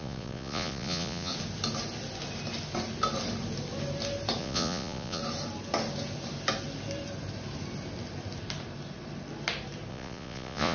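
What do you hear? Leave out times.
A steel spatula scraping and tapping against a karahi as scrambled egg is stirred over a light sizzle.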